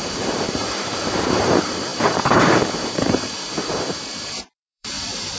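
Irregular rustling and crunching close to the microphone, as of movement through snow, over a steady hiss. It is loudest a couple of seconds in and fades out by about four seconds. The sound cuts out completely for a moment near the end, then the hiss carries on.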